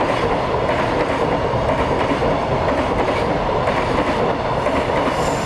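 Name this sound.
freight train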